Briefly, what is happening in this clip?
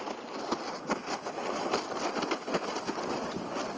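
Water and wind noise on open water: a steady rush with many short slaps and crackling splashes, as windsurf boards plane and spray over choppy water.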